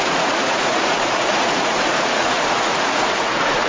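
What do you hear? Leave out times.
A rocky forest stream running, a steady rush of water.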